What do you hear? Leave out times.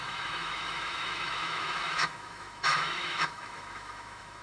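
Drill press running steadily while drilling a series of holes through an aluminium router insert plate.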